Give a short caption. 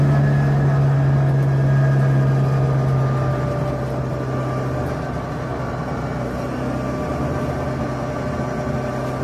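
Car engine heard from on board, running at steady revs.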